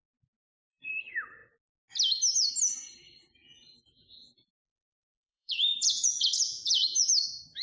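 Yellow-fronted canary singing: a short falling note, then a fast phrase of high, repeated notes, and after a pause of about a second a second, longer run of quick sweeping notes that ends on a rising slurred note.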